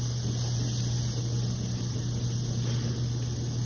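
Citric acid and baking soda solution fizzing under a thick head of foam: a steady soft hiss over a steady low hum.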